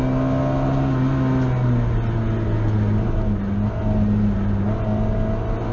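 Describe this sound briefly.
A car's engine heard from inside the car as it is driven hard round a track: the revs climb under acceleration and drop sharply at each gear change.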